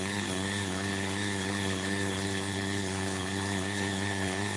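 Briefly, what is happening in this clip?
Ching Yee CY80 mini cultivator's small engine running steadily under load while its eight rotary tines churn and loosen grassy soil, its pitch wavering slightly as the tines bite.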